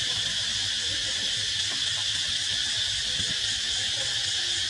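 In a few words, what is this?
insects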